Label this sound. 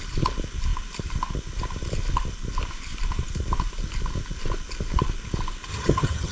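footsteps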